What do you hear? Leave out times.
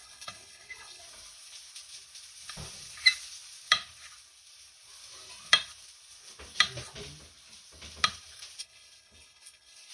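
Kitchen knife chopping tomato on a granite cutting board: irregular sharp taps of the steel blade on the stone, a few of them loud, over a faint steady hiss.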